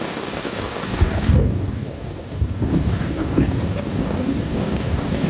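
Heavy rain hissing steadily, with a low rumble of thunder that starts about half a second in, is loudest soon after, and keeps rumbling.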